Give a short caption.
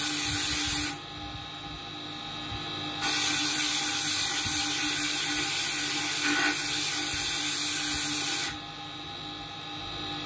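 Small motor-driven abrasive grinding point shaping a natural sapphire bead held against it under water: a loud, steady, high grinding hiss over the motor's whine.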